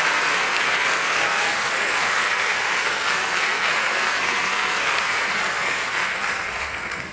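Audience applauding, a steady wash of clapping that fades away near the end.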